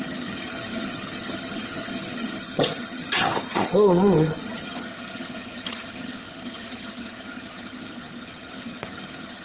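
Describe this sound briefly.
Molten aluminium poured from a crucible into a casting mould over a steady hiss, with metal clinks and scraping from the crucible and a small ladle.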